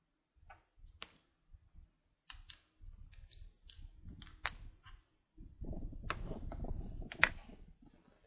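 Plastic spoon clicking and tapping against the plate and the plastic toy bullets, a dozen or so sharp separate clicks, with wet squelching of the soft pudding as it is scooped, heaviest a little past the middle.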